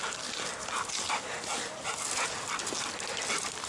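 A dog on a leash making quiet sounds, with a few faint clicks.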